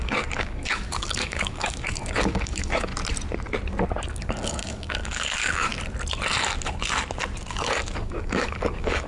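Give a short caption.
Close-miked biting and chewing of crispy battered onion rings: a dense, continuous run of crunches with chewing between them.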